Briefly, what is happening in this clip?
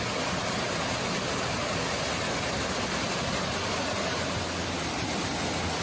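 Waterfall cascading down rock slabs.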